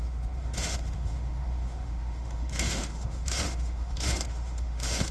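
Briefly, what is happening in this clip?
Industrial sewing machine stitching tulle.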